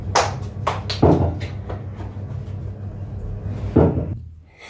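Three sharp knocks and a few lighter taps close to the recording phone, over a low steady hum that cuts out near the end.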